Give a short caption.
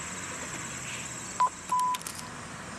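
A fire engine running as it pulls away.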